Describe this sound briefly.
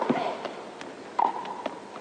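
Tennis rally.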